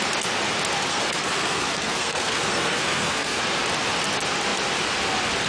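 Steady rushing outdoor background noise, with a few faint sharp crackles from the campfire burning in a steel fire ring.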